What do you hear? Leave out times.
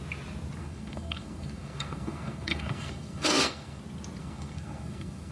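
Close-up eating sounds of someone picking through a seafood boil by hand: small mouth smacks and finger and shell clicks over a steady low hum.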